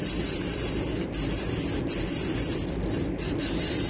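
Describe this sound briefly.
Fishing reel being wound against a heavy, hard-pulling carp.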